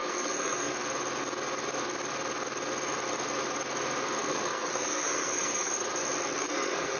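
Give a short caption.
Bridgeport milling machine running, its cutter taking the final-depth cut in the dovetail slot. A steady machining drone with a high-pitched squeal from the cut that drops out briefly several times.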